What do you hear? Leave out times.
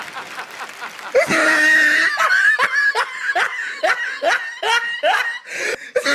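Women laughing.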